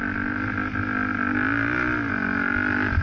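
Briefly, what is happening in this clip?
Sport quad's engine running hard at high revs under the rider.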